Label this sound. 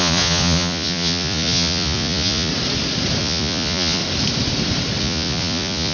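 ambient noise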